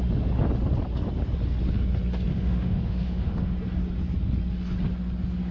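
A fishing boat's engine droning steadily, with wind buffeting the microphone.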